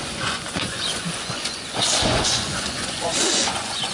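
Sheep jostling at a shed door while being hand-fed: a sharp click about a second in, then short rustles and shuffling, with a brief faint call near the end.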